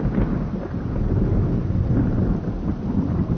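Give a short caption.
Thunder with rain.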